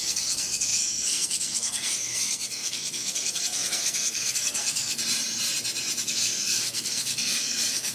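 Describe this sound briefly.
3 kW fiber laser cutting machine cutting steel sheet: a steady, loud hiss from the cutting head's gas jet as it burns through the metal.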